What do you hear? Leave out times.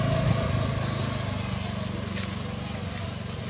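A small engine running steadily, slowly growing fainter.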